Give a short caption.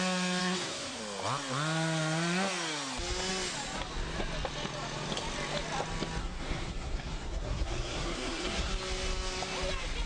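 Petrol chainsaw cutting up fallen tree trunks. Its engine revs up and drops back again and again, the pitch climbing and falling with each cut, with steadier idling stretches between.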